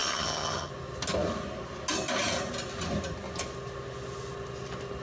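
A brief rush of noise, then several sharp clinks and knocks of a metal pan being set onto a wire oven rack, over a steady low hum.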